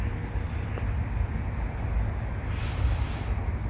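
Insects in the surrounding vegetation: a steady high trill with short, high chirps about every half second, over a low outdoor rumble. A soft breathy rush comes in near the end.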